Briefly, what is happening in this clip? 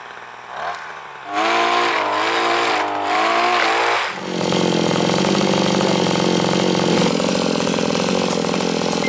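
Small two-stroke engines of motorized oil palm harvesting poles.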